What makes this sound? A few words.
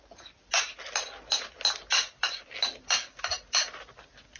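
bowls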